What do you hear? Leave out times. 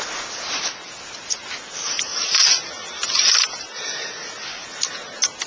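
Scattered light clicks and short rustles of handling, coming at irregular intervals.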